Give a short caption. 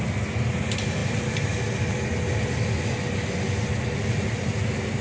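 Combine harvester running steadily under load while harvesting a crop, heard from inside the cab: a steady low engine and threshing drone with a faint steady whine above it.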